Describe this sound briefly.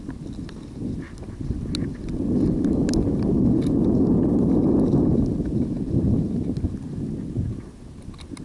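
Footsteps on leaf litter and rumbling rub and handling noise on a head-mounted camera's microphone as the wearer moves.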